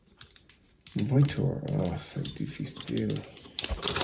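Light plastic clicks and snaps of a small Transformers action figure being handled and moved through its transformation, with a person's voice over it from about a second in.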